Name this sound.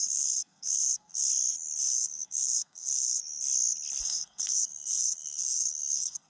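nestlings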